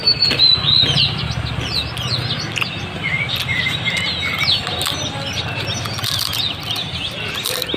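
Small birds chirping repeatedly around, with a few short, sharp crunches of potato chips being bitten close by.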